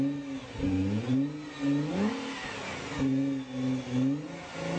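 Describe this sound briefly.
2012 Nissan GT-R's twin-turbo V6 being revved in many quick blips, the engine note rising and falling with each one.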